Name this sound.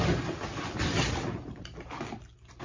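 takeout bag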